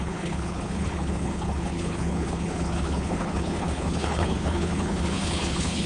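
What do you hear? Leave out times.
Shantui DH17 bulldozer's diesel engine running steadily, a constant low drone that holds its pitch throughout.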